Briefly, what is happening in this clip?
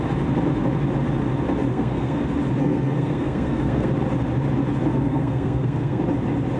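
Steady running noise of a JR East 209 series electric train heard from inside the car: the rumble of wheels on rail and the train's MT68 traction motors as it runs at speed, even throughout.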